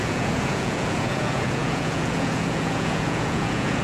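Bangladesh Railway intercity passenger coaches rolling slowly past along the platform: a steady rumble of wheels and running gear with a low hum under it.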